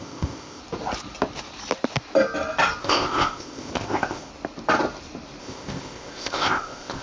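Light clatter of kitchenware being handled, scattered knocks and clicks with two sharp ones about one and a half seconds in.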